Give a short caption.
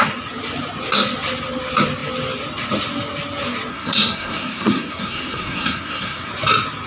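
Hands tossing soya chunks in cornflour in a bowl, with about six sharp clinks and knocks against the bowl at irregular intervals.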